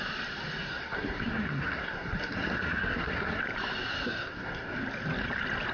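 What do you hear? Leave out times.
Scuba diving underwater, heard through a camera housing: a diver breathing through a regulator.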